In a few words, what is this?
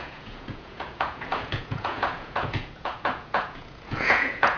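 knocks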